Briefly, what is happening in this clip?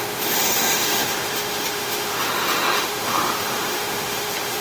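Steady electrical mains hum, with faint clicks and soft handling noise of small RC crawler axle parts being fitted by hand.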